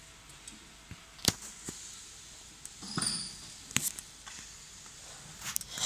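Sharp clicks and knocks of metal parts as the head arm and column of a desktop fiber laser marking machine are handled, the loudest about one and a half seconds in, with two short scraping rustles, one midway and one near the end.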